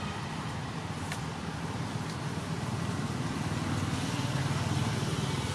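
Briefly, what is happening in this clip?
Steady low background rumble.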